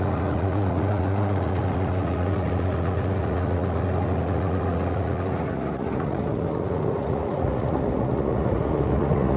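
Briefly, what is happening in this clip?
Farmtrac tractor's diesel engine running steadily while driving a Chaany 2100 straw reaper that cuts stubble and blows the straw out through its delivery pipe.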